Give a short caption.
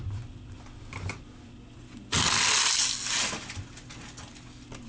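Foil wrappers of 2022 Bowman Chrome trading-card packs being torn open and crinkled.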